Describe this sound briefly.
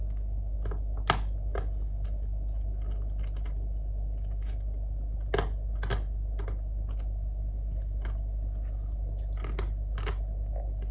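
Steady low hum with a scattering of small sharp clicks and taps at irregular times.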